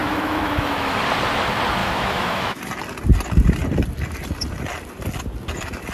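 Wind on the microphone: a steady rushing hiss that cuts off abruptly about two and a half seconds in, followed by a few low buffeting thumps and a quieter, uneven rumble.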